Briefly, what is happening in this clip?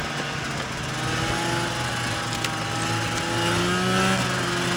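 Two-stroke snowmobile engine heard from the rider's seat under way.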